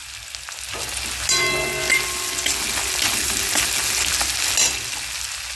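Chopped green chillies sizzling and crackling in hot mustard oil with grated ginger and turmeric in a kadai over a low flame, while a metal spatula scrapes and clicks against the pan. The sizzle builds after about a second, and a short metallic ring sounds about one and a half seconds in.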